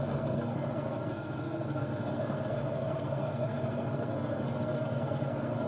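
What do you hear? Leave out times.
Gryphon diamond bandsaw running steadily while its blade cuts through the stony skeleton of a Lobophyllia coral: a constant motor hum with a high grinding hiss from the cut.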